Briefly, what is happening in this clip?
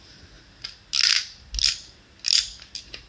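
Small sharp plastic clicks from a spring-powered Derringer airsoft pistol being loaded with BBs by hand.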